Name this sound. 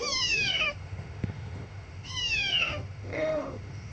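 kitten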